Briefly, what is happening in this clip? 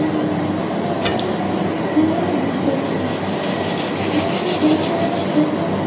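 Small kitchen knife peeling and slicing a ripe mango by hand: a couple of sharp clicks of the blade.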